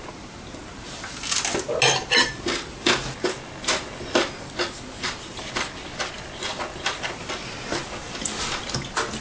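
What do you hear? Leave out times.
Metal fondue fork clinking and scraping against a black ceramic fondue pot as a bread cube is dipped and swirled in melted cheese: scattered groups of small clicks.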